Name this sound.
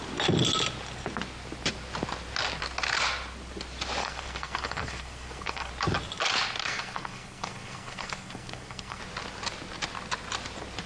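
rifle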